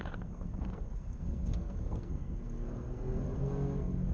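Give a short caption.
Alfa Romeo Giulia Quadrifoglio's twin-turbo V6 heard from inside the cabin. It revs up and drops back over and over as the car accelerates and slows through a run of bends, over steady road and tyre noise.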